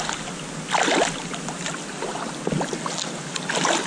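A few short splashes of water, the loudest about a second in, from a hooked brown trout thrashing in shallow lake water.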